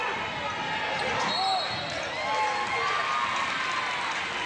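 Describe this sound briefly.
A basketball bouncing on a hardwood court amid a steady hubbub of player and crowd voices, echoing in a gymnasium during a game.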